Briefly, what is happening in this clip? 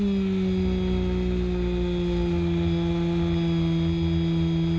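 An RC plane's SuperTigre G51 two-stroke glow engine, heard from on board, running at a steady high pitch in flight.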